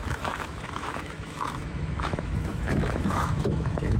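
Footsteps on packed snow, a handful of uneven steps.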